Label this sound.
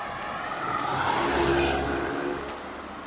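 car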